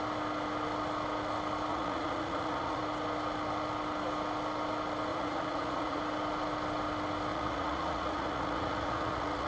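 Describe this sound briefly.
Steady mechanical hum holding one constant pitch, over a continuous even background noise.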